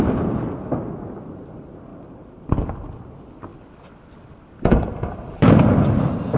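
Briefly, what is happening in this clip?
Aerial firework shells at a Japanese fireworks display bursting with about ten sharp booms at irregular intervals. Each boom trails off into a rolling echo.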